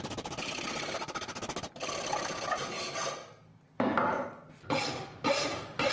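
Large hand file rasping across wrought iron held in a vise, squaring up the joint and taking off the scale. A long run of rasping at first, a short pause about three and a half seconds in, then separate back-and-forth strokes about two a second.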